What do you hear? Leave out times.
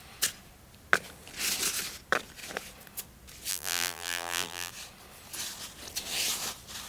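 Stone paving setts being handled in sand: scraping and rubbing as the blocks are shifted, with occasional sharp stone-on-stone knocks.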